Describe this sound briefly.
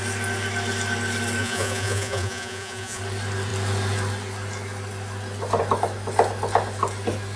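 Wet clay squelching and rubbing under a potter's hands on a spinning potter's wheel, over the wheel's steady low motor hum.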